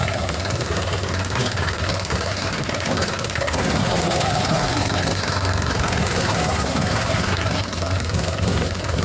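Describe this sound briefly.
Sonalika DI 50 RX tractor's diesel engine running steadily under load while pulling a loaded trolley.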